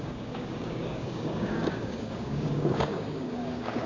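Boat outboard engines running steadily over wind noise on the microphone, with a sharp click about three seconds in.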